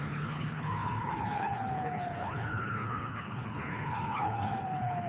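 Siren-like wailing tone that falls slowly in pitch, jumps back up about two seconds in, and falls again.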